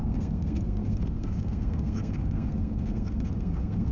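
Stylus writing on a tablet: a run of short scratches and taps as a short note is handwritten, over a steady low room hum.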